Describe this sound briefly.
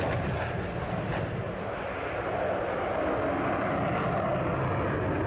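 Dassault Rafale C fighter jet in display flight.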